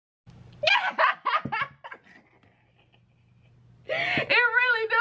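A woman laughing in a quick run of short bursts, then a long drawn-out vocal sound that falls in pitch near the end.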